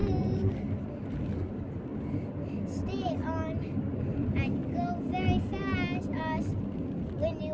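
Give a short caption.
A young child singing in a wavering voice with held, gliding notes and no clear words, over a steady low rumble.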